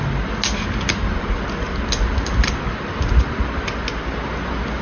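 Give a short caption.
Small repair tools clicking, tapping and scraping on an iPhone X during a battery replacement, in scattered irregular clicks.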